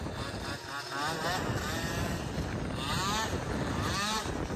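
Tuned MBK Booster two-stroke scooter engine revving through its expansion-chamber exhaust, its pitch rising and falling several times as it is ridden.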